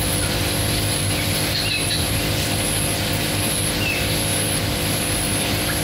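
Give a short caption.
Outdoor background sound.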